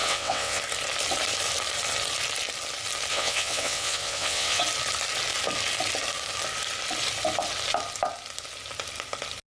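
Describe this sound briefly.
Sliced white onions sizzling in hot oil in a stainless steel pot, a steady hiss, with a wooden spoon scraping and clicking against the pot as they are stirred.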